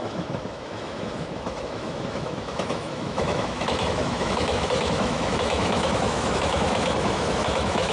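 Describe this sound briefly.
Five-car Shiokaze limited express electric train passing by, its wheels clattering over the rail joints.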